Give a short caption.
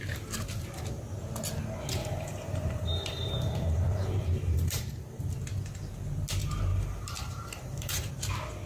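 Scattered small clicks and clinks of a screwdriver against the small metal and plastic parts of a Micromax Q301 smartphone's stripped frame as it is taken apart, over a low handling rumble.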